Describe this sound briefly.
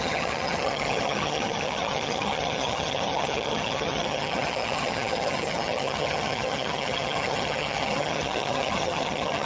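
Small woodland stream running steadily over its bed, a continuous trickling water sound.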